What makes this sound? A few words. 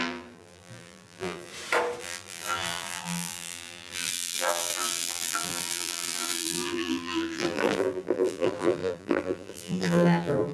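water tap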